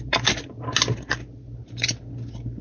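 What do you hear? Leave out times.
Trading cards and foil booster packs being handled and set down on a countertop: faint, scattered light clicks and brief rustles.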